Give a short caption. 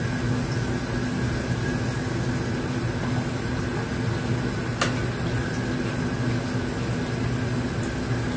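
Cold tap water running steadily onto the metal lid of a pressure cooker in a sink, cooling it so the pressure drops, with a steady low hum underneath.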